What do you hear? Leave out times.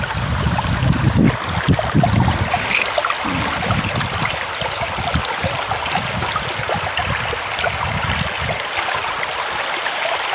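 Shallow river water running steadily over and between stones.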